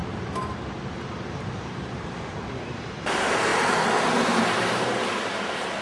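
A low steady rumble of a train on the track. About three seconds in it cuts abruptly to louder street traffic: a city bus's engine running as it pulls away among cars.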